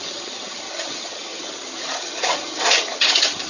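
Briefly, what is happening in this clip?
Small metal screws clattering onto a plywood sheet in a series of sharp clicks and short rattles, over a faint steady hum.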